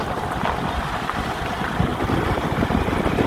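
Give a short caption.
Car driving along a road, its tyre and road noise under wind rushing and buffeting over the microphone.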